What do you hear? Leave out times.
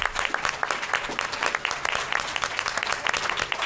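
A small seated audience applauding, many hands clapping at once at a fairly steady level.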